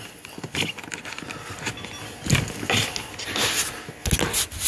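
Handling knocks from a phone set down while it records: a knock at the start, faint rustling and small clicks, then two louder knocks, one about halfway through and one near the end.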